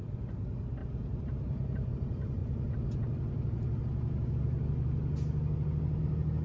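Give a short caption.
Kenworth T680 semi truck's diesel engine running under way, a steady low drone heard inside the cab along with road noise.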